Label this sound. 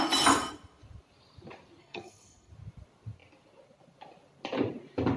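spoon and bowl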